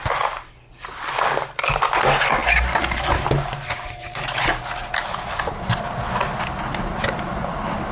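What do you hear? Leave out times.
Motherboard packaging being handled: cardboard box parts and packing rustling and crinkling.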